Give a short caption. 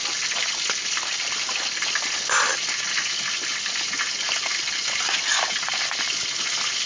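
A spoon clicking and scraping against a metal camping pan a few times while food is eaten from it, over a steady sizzling hiss.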